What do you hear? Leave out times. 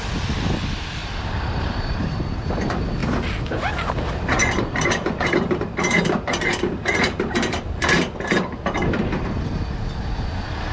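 Flatbed trailer strap winches being ratcheted tight.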